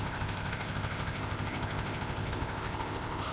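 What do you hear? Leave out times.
Heavy truck diesel engine idling steadily with a low hum.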